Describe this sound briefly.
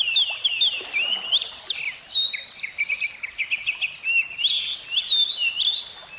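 Songbirds singing in a busy chorus of quick repeated chirps and trills, in bouts with two short lulls, over a faint steady rush of running water.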